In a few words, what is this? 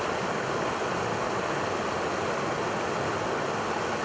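river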